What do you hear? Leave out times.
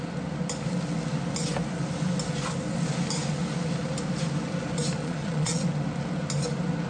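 Wooden spatula stir-frying rice in a wok over a steady sizzle and a steady low hum.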